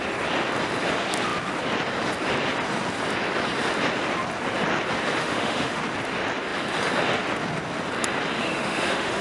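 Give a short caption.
Steady wind noise on the camera microphone mixed with the hiss of skis sliding and carving on packed snow during a downhill run.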